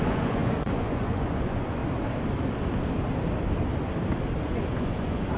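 Steady rushing of the waterfall and river in the gorge, a dense even noise that does not let up.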